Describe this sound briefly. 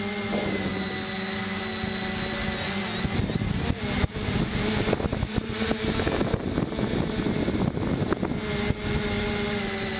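Bambucopter Bluebird tricopter's three electric motors and propellers running steadily, heard through the onboard camera's microphone.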